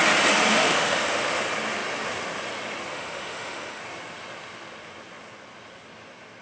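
A Mitsubishi Fuso 220 PS cargo truck's diesel engine and tyres, loud as it passes close by, then fading steadily as it drives away.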